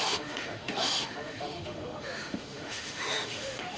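Heavy knife scraping and knocking on a wooden log chopping block while a trevally head is worked: several rasping strokes in the first second and a half, then scattered sharp knocks.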